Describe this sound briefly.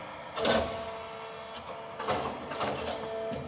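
BOY 22D injection moulding machine's electric motor and hydraulic pump running with a steady hum and a low steady tone.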